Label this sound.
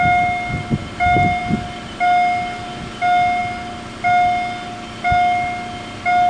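crossing bell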